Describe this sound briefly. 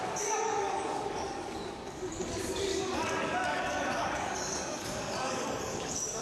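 Basketball game play in a large gymnasium: a ball being dribbled on the wooden court, amid players' calls and shouts echoing through the hall.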